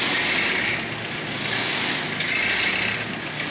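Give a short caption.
Freshly rebuilt Buda engine of a 1918 Turner Simplicity 14-28 tractor running on its first start after the rebuild.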